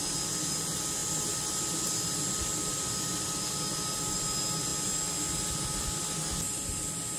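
A steady machine hum with a low rumble and faint high whining tones; the highest whine shifts and the middle tone fades out about six and a half seconds in.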